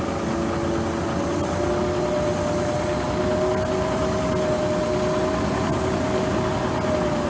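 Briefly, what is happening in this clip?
Heavy tractor unit's engine running as it slowly tows a loaded low-bed trailer, with a faint whine that drifts gently up and down in pitch.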